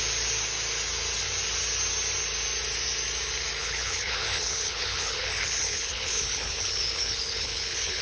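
Angle grinder running under load, grinding down a fresh weld on a steel motorcycle frame hoop: a steady, loud grinding hiss over a constant motor whine.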